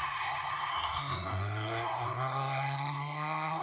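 Electric RC floatplane's brushless outrunner motor and 11x5.5 propeller running with a steady whine, its pitch rising from about a second in as the throttle opens for the takeoff run on the water.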